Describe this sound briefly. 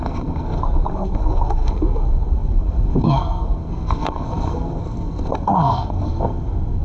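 Kayak paddling: the double-bladed paddle dips and drips, with scattered light clicks and knocks on the plastic hull over a steady low rumble.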